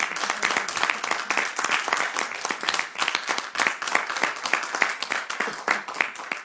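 Audience applauding, the dense clapping thinning out and stopping near the end.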